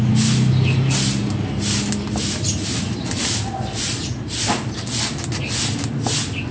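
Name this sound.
electrode holder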